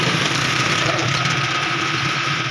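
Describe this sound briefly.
Electric drill spinning an abrasive hone against the wall of a diesel engine's cylinder bore.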